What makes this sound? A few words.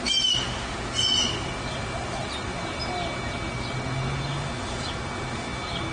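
bird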